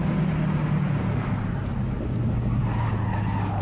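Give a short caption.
A car engine running hard.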